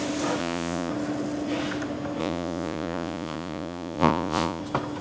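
Green coffee beans pouring into the hopper of a running drum coffee roaster, a brief rush at the start, over the roaster's steady hum. A few sharp knocks and clatters come about three and a half seconds in.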